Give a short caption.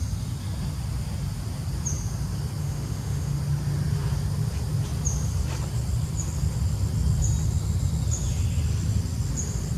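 Outdoor ambience.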